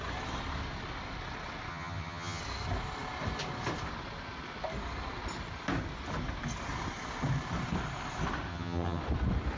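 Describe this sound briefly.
Garbage truck with an automated side-loader arm running while the arm lifts and tips carts into the hopper. The engine and hydraulics run steadily, broken by sharp knocks of the cart and arm.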